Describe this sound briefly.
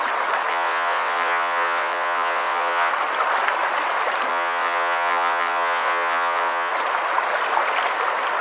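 Shallow rocky stream running over stones in small riffles: a steady rush of water with many small splashes.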